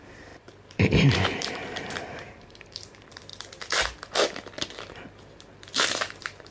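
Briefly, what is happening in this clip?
Foil trading-card booster pack crinkling and tearing as it is ripped open by hand.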